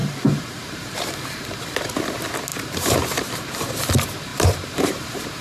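Plastic DVD cases knocking and clacking as they are handled and sorted: a handful of irregular sharp clacks, the loudest about four and a half seconds in.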